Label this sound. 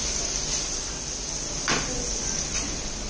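room tone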